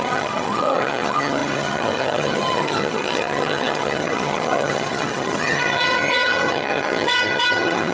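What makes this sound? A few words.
car horn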